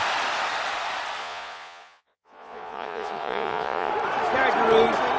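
Arena crowd noise with shouting voices at a boxing match, fading out to silence about two seconds in, then a second crowd fading back in with voices.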